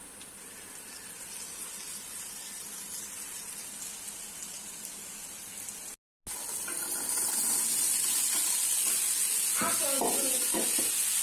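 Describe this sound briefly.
Oil sizzling steadily as peyaju (lentil and onion fritters) deep-fry in a pan.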